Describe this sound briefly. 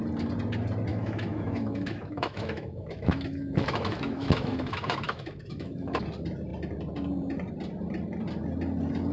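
Car engine heard from inside the cabin, its note rising and falling several times as the car pulls out and speeds up along the street.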